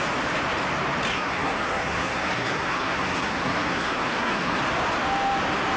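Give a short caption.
Steady street traffic noise from passing road vehicles.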